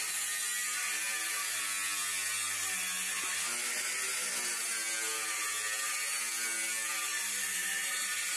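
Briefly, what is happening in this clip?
Angle grinder cutting through a metal apartment door, its motor whine wavering up and down in pitch as the disc bites into the metal.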